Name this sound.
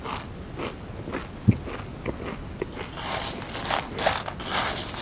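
chewing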